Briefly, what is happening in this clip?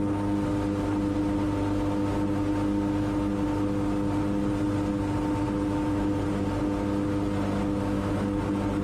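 Turbocharged Honda K-series four-cylinder engine in a mini jet boat on a wide-open-throttle speed run.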